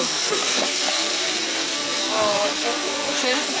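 Meat sizzling as it sears in hot frying pans, a steady hiss, with faint voices underneath.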